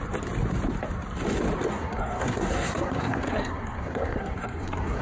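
Cardboard boxes and their contents being rummaged through by hand: irregular rustling, scraping and light knocks of cardboard and loose items, with a louder knock near the end. A low steady rumble runs underneath.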